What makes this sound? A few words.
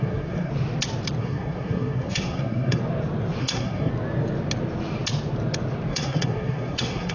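pistol dry fire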